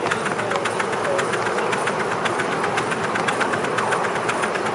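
A 7¼-inch gauge live-steam model of an LMS Black 5 locomotive running with its train, heard from on board: a rapid, even beat of several strokes a second over a steady rush of noise.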